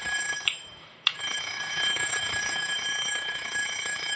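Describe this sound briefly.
Homemade electric doorbell with a steel katori bowl as its gong, ringing continuously like an alarm-clock bell. It rings in four long bursts as the push switch is pressed and released.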